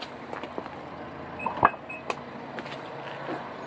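Nissan X-Trail's electric tailgate being opened by its button: a sharp click of the latch releasing a little under two seconds in, with a couple of short high beeps around it, then the powered tailgate begins to lift.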